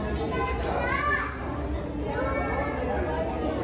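Children's voices and crowd chatter, including a high rising-and-falling child's cry about a second in, over a steady low hum.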